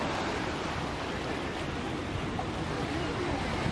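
Black Sea waves washing and swirling over shoreline rocks and pebbles, a steady rush of surf.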